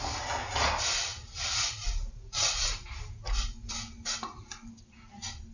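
A stainless saucepan of near-boiling beef broth being brought over and set down on a pot holder: rustling and scraping noises in the first few seconds, then several short clicks and knocks.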